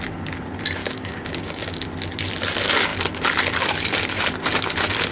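A clear plastic packaging bag crinkling as it is worked open by hand and a snorkel part is pulled out. The crinkling is sparse at first and becomes dense and louder from about halfway through.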